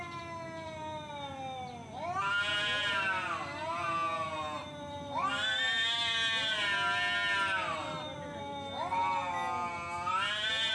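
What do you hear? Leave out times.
Two tomcats caterwauling at each other in a standoff: a string of long, wavering yowls that rise and fall in pitch, one after another. It is the threat call of male cats challenging each other to a fight.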